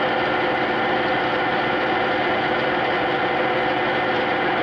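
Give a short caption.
Clausing Colchester 8031 engine lathe running, a steady gear drone and whine.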